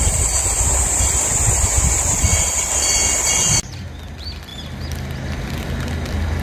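Outdoor ambience in two parts. First, a steady high-pitched buzz over a low rumble. It drops off suddenly about four seconds in, leaving a quieter background with a low hum and a few brief bird chirps.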